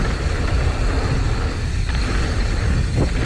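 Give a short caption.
Mountain bike riding fast down a gravel and dirt trail: wind rumbling on the microphone, tyres crunching over gravel and the bike rattling over bumps.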